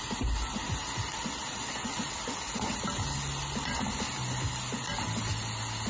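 Onion and coconut mixture sizzling in oil in a nonstick pan while a steel spoon stirs it, with three sharp clicks of the spoon against the pan in the second half.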